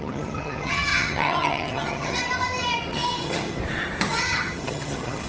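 Children's high-pitched shrieks and excited calls in play, several in a row: a couple about half a second in, a longer run around the middle and another near the end.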